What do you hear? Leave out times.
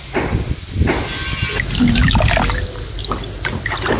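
Water splashing and dripping as hands swish water mimosa stems around in a plastic basin of water, with water trickling from a wet colander into the basin.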